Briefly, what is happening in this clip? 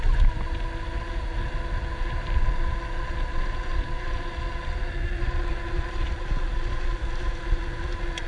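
Electric bike's motor whining steadily while riding, a thin high tone that drifts slightly upward, over a rumble of wind on the microphone.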